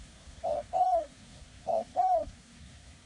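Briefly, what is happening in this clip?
Spotted dove cooing.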